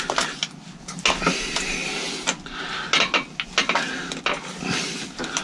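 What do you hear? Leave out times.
Scattered small clicks and taps of a pannier rack's bolts and fittings being handled and loosened on a bike frame.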